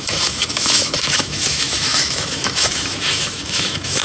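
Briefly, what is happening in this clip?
A sheet of paper being folded and creased by hand on a table.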